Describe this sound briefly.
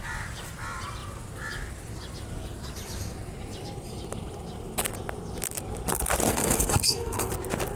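Rosy-faced lovebirds flapping their wings in a wire cage.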